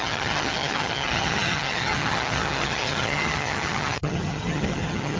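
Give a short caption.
Sea surf washing onto a beach with wind buffeting the microphone.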